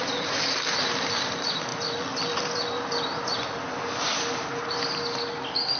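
Footsteps rustling through woodland ground cover, coming as a few louder swishes. In the middle a small bird sings a quick run of short, high chirping notes.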